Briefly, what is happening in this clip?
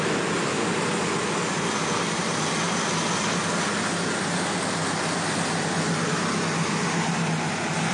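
Truck-mounted water well drilling rig running under test: its engines and air compressor make a steady, loud machinery drone.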